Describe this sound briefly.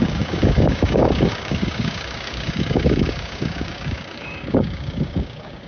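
Safari jeep engine running as the vehicle drives over a rough dirt track.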